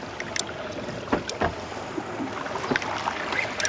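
Small fishing boat's low steady hum, with a few soft knocks. A rushing hiss comes in near the end.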